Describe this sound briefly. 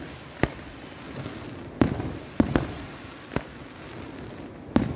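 Aerial firework shells bursting in a display.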